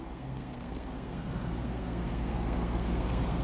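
Low steady rumble of wind on the microphone, growing gradually louder.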